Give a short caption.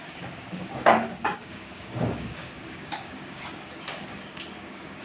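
Pipe wrench clinking and scraping on the metal pipe fitting of an electric water pump as it is unscrewed, with a few sharp metallic knocks.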